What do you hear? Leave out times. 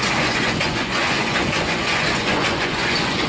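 Corrugated-box making machinery running steadily, a dense continuous rattling clatter of rapid mechanical clicks.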